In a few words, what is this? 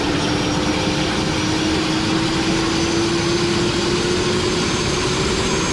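helicopter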